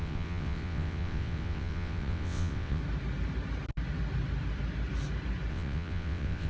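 Steady low mechanical rumble, with a couple of faint brief scratchy sounds; the sound cuts out for an instant about three and a half seconds in and again near the end.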